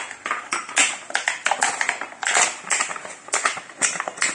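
Clear plastic packaging bag crinkling and crackling as it is handled and pulled open, in quick irregular crackles with the sharpest right at the start.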